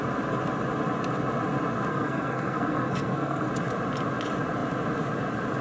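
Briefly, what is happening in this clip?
Steady whirring rumble of a pellet grill's blower fan running with the lid open, with a couple of light clinks as an aluminium foil pan is set down on the metal grates.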